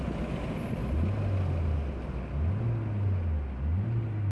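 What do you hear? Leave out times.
Alfa Romeo 164's engine heard from inside the cabin on a fast lap, the note climbing as it pulls and falling back at gear changes.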